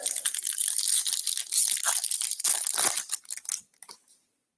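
Foil wrapper of a 2024 Topps Series 1 silver pack being torn open and crinkled by hand: a quick run of crackles that stops about four seconds in.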